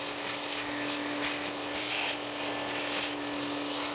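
Vacuum cleaner running steadily, a constant hum under an even rushing hiss, its hose nozzle sucking dust out of a bathroom exhaust fan housing.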